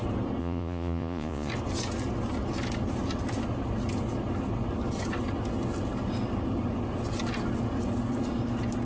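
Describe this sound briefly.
Car engine idling, a steady low hum heard from inside the cabin.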